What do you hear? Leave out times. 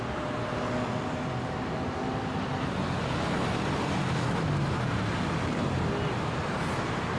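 Steady road traffic on a city street.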